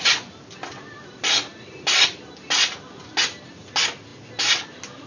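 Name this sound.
knife cutting paper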